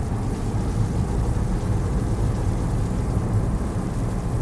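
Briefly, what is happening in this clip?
Car driving slowly on city streets, heard from inside the car: a steady low engine and road rumble, with a faint engine hum whose pitch drifts up and down as the car speeds up and slows, and a few faint ticks.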